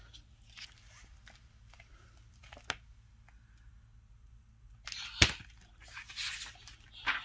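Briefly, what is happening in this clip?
A paper picture book being handled and held open: page rustling with a few sharp clicks and knocks.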